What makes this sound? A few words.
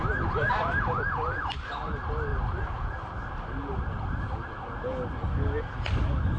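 siren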